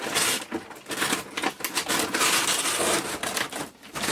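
Plastic packaging crinkling and rustling close to the microphone as items are pulled out of a box, a dense crackle that runs for about three seconds and then thins out near the end.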